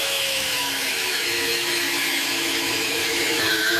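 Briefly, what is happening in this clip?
Angle grinder grinding a forged steel bar held in a bench vise.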